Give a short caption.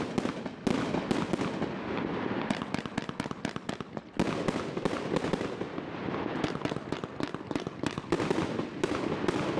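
A 72-shot compound fireworks cake of the machine-gun type firing.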